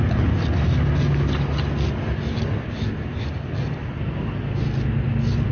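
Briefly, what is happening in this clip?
Plastic fish scaler scraping the scales off a whole trevally on a wet wooden board.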